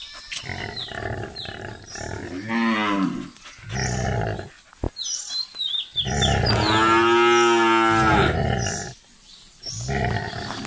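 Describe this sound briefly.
Cattle mooing over and over.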